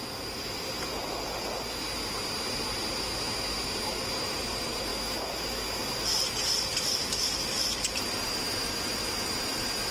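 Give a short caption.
Steady cockpit noise of a Boeing 737-700 on approach: air rushing past the nose and the jet engines running, with the landing gear down and the flaps extended.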